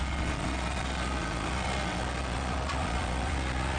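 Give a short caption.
John Deere 2025R compact tractor's three-cylinder diesel engine running steadily as the tractor drives across the yard.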